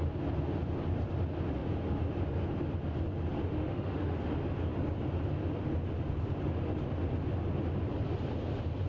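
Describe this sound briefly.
Steady interior drone of a Scania K420 double-decker coach cruising, its diesel engine hum mixed with tyre and road noise, heard from inside the cabin.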